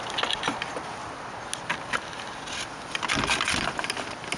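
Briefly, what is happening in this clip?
Light clicks and rattles of the kayak sail kit's metal mast and boom fittings being handled at the mast collar.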